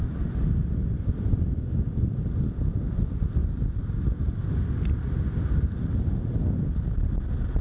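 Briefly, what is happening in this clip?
Loud, steady wind buffeting the microphone, a low rushing roar with no pauses.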